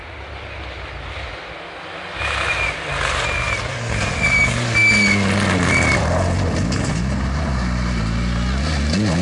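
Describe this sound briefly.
Rally car engines accelerating hard through the gears, the pitch climbing and dropping back with each upshift, over several runs.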